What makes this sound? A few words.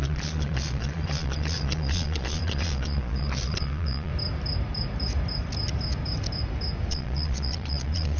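scissors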